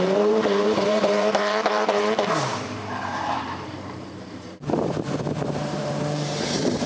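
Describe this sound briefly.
Drift car engine revving under hard throttle.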